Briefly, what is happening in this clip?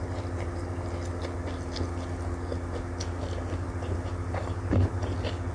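Close-miked chewing and biting as a person eats stir-fried water spinach (kangkung) and rice by hand, with many small mouth clicks over a steady low hum.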